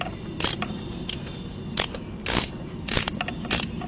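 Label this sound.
ratchet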